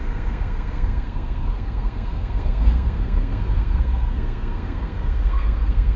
cologne, neue langgasse, teeladen, lüftung
lüftung eines teeladens an der strassenseite
soundmap nrw: social ambiences/ listen to the people - in & outdoor nearfield recordings